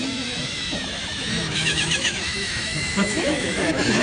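Small electric motors of LEGO Mindstorms sumo robots whining steadily as the two robots push against each other. Spectators' voices chatter throughout, with a brief high-pitched voice about two seconds in.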